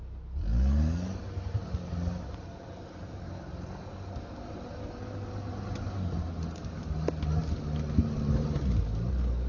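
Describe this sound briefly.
Sherp amphibious ATV's diesel engine running.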